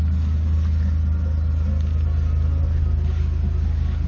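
A motor running steadily nearby, a low even rumble with a faint regular pulse.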